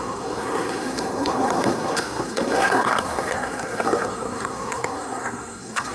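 Skateboard wheels rolling on concrete, the rumble swelling and fading as the board moves. A run of sharp clacks and ticks from the board comes through the middle, loudest about two and a half seconds in.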